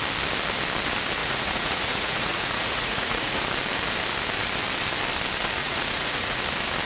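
Steady hiss of a trail camera's microphone self-noise, even and unchanging, with no distinct calls or splashes standing out above it.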